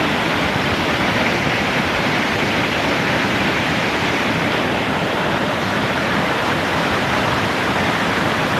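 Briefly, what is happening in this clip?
Mountain river rushing over rocks in whitewater rapids: a steady, even rush of water.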